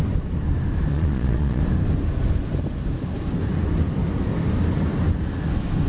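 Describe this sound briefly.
Steady low rumble of a moving car heard from inside the cab.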